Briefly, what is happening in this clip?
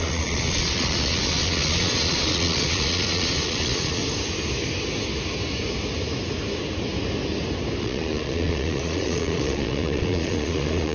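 A long freight train of tank wagons rolling past on the rails, its wheels making a steady, continuous rumble.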